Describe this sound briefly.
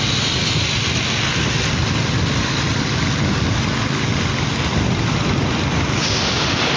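Steady rush of wind buffeting the microphone while riding a motorcycle at speed on a highway, with engine and road noise underneath.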